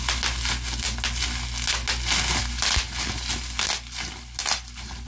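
Plastic bubble wrap crinkling as it is squeezed and twisted by hand, with many irregular sharp pops of bubbles bursting.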